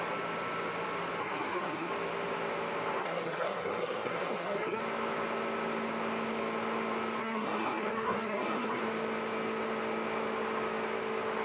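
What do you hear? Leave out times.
Steady running noise inside a limited express train cabin at speed: an even rumble of the train on the rails, with a few faint steady tones that drift slightly in pitch.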